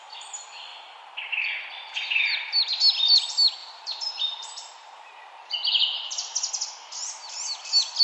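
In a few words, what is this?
songbird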